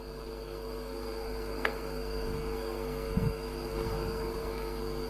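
Steady electrical mains hum in the broadcast sound, with a faint single click about two seconds in and a short soft low thump a second and a half later.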